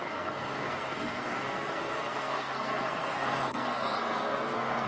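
Massey Ferguson tractor's diesel engine running steadily under load, pulling a mounted reversible plough.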